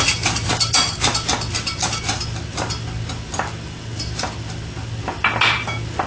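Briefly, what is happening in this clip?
Batter being beaten by hand with a whisk in a glass bowl.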